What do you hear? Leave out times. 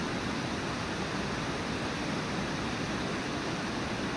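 Steady, unbroken rush of water pouring over Brooks Falls, a wide, low river waterfall.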